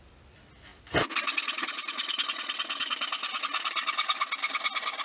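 Handsaw crosscutting a wooden fence picket in half, with fast, even strokes that start about half a second in and stop just before the end.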